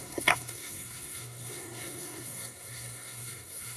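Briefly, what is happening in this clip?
Small motor of a Kato N scale D51 locomotive running slowly on about 3 volts through hand-held test leads, a faint thin whine over a steady low hum. A few light clicks.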